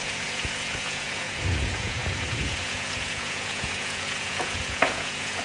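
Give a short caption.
Hot oil sizzling steadily in a frying pan as a spice masala with tomato sauce, chilli sauce and chilli flakes fries in it.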